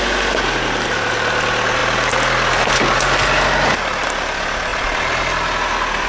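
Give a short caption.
2017 Jeep Compass crawling over a rocky dirt track, its engine running steadily at low speed.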